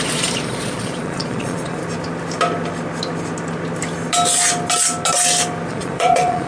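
A wooden spatula scrapes and knocks against a stainless steel mixing bowl as the last of a thick sauce is scraped into a pan. The bowl rings briefly after several of the strokes, which come in clusters over the second half. A steady low hum runs underneath.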